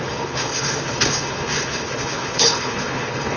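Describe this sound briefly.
Dry spaghetti sizzling quietly as it browns in butter in a skillet, stirred with metal tongs.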